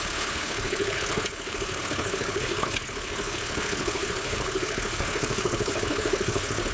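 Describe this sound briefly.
BMW N52B30 3.0-litre inline-six idling with its oil filler cap open, and a steady hiss of air drawn into the filler neck by the crankcase vacuum from the crankcase ventilation (KGE). A few sharp clicks and knocks from handling the cap.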